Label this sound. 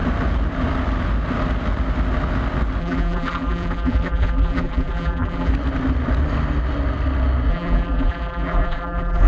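race car engine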